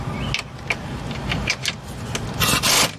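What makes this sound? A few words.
impact wrench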